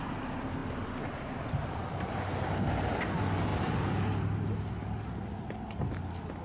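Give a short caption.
Outdoor road traffic: a vehicle passing.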